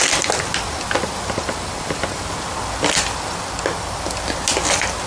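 Handling noise: a few short crinkles and rustles of crumpled brown paper as a hand moves a small plastic toy head about on it, over a faint steady low hum.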